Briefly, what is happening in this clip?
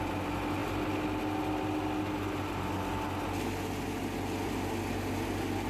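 Tractor-driven wheat thresher running: the Belarus tractor's diesel engine runs steadily under load through the drive shaft, with the thresher's drum, flywheel and belts whirring.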